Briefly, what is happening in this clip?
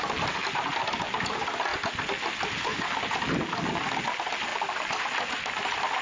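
A long wooden stick dragged along a wooden picket fence from a moving bicycle, clattering over the pickets in a fast, continuous clickety-clack.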